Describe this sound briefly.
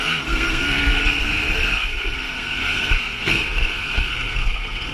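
Motocross bike engine revving hard and falling back again and again as it is ridden round a dirt track.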